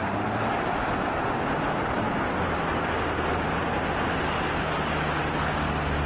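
A vehicle engine running with a steady low hum, under a constant rushing noise.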